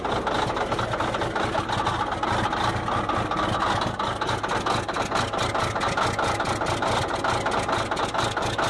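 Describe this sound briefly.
Large cold diesel engine of a yellow heavy machine turning over steadily and loudly with a fast, even pulsing, struggling to start in freezing weather.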